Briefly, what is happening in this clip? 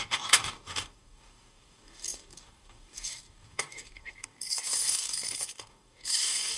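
Hand-cranked coffee grinder being handled, with scattered metal clinks and taps.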